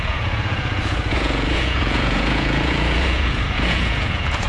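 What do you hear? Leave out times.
Honda CRF300L dual-sport motorcycle's single-cylinder four-stroke engine running as the bike is ridden, revving up and down with the throttle.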